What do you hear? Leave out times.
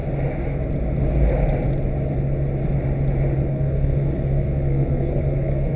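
Car being driven: a steady low engine drone with road noise.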